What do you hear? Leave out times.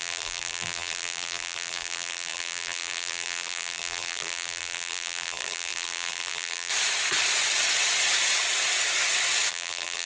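Sliced bell peppers, onions and ground meat sizzling steadily in a skillet.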